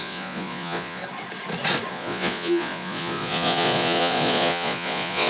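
Folding knife blade slicing along the taped seam of a cardboard mailing box: faint scraping with a few light clicks, growing into a louder scratchy cut about three and a half seconds in.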